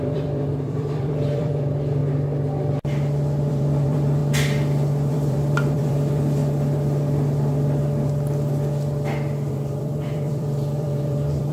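A steady low hum with several overtones, like a motor or electrical appliance running, with a few faint clicks on top. It drops out for an instant about two and a half seconds in.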